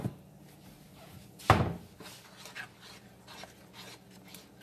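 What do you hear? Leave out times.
A spoon stirring cream sauce in a metal pan, with faint scrapes and taps against the pan, over a steady low hum.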